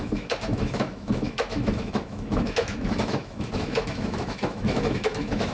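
A wooden cabinet being rocked side to side in a simulated earthquake, its glass sliding doors knocking and clattering irregularly in their tracks. The door with no seismic latch slides open as it shakes.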